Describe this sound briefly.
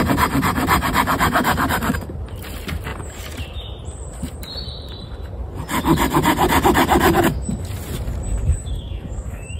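Small hand saw cutting through dead wood in two bouts of quick back-and-forth strokes.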